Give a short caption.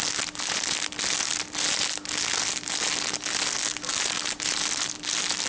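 Continuous crinkling, crackling noise with rapid uneven flutter, over a faint steady hum.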